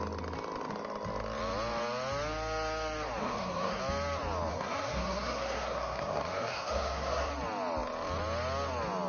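Petrol two-stroke chainsaw cutting into a thick log, its engine pitch rising and falling about four times as it revs and bogs in the cut.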